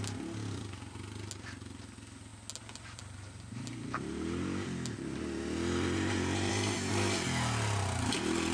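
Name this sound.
dirt bike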